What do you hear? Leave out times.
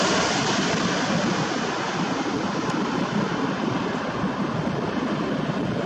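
Airbus A400M Atlas's four TP400-D6 turboprop engines, with eight-bladed propellers, running at approach power as the aircraft flies low overhead with gear down.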